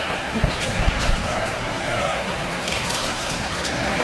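Low room tone in a large hall between speakers, with a few faint knocks about a second in.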